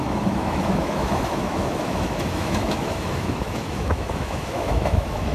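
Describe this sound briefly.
Passenger train running, heard from inside an open-windowed carriage: a steady rumble and clatter of the wheels on the track. It eases gradually as the train slows into a station.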